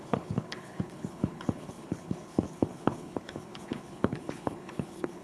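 Chalk writing on a blackboard: a faint string of quick, irregular taps and short scratches, several a second, as symbols are chalked up.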